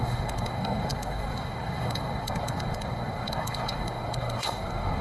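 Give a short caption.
Hair-cutting scissors snipping through wet hair: faint, crisp clicks scattered throughout.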